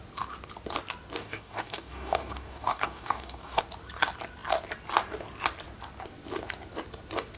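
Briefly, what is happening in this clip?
Close-miked mouth sounds of a person chewing and crunching food, steady wet chewing with several louder crunchy bites.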